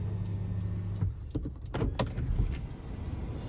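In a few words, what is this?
sunroof motor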